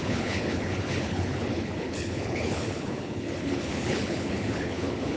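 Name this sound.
train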